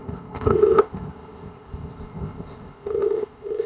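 Mobile phone ringback tone heard through the phone's speaker while an outgoing call waits to be answered: a short steady beep about half a second in, then a quick pair of beeps near the end.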